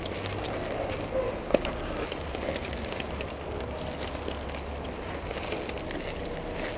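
Crackling fire: scattered sharp pops and clicks over a steady hiss.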